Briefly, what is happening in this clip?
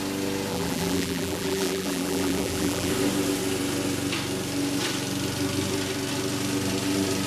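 Honda HR194 push lawn mower's engine running at a steady speed while the mower is pushed along cutting grass, an even unbroken hum.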